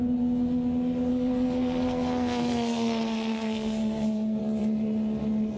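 Racing jet skis (personal watercraft) held at full throttle on a drag run: a steady, loud high engine drone with a rushing hiss that swells midway, the pitch sagging slightly near the end.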